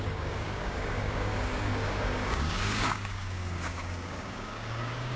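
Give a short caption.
A motor vehicle engine running steadily under a rushing noise.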